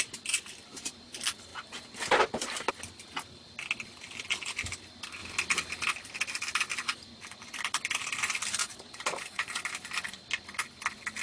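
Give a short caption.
Small screws being driven into the plastic housing of a Ford sound symposer with a socket-tipped screwdriver: an irregular run of small metallic clicks and clinks, with a couple of louder knocks.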